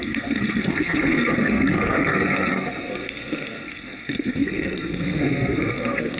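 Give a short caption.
A scuba diver breathing through a regulator, heard through a GoPro's underwater housing.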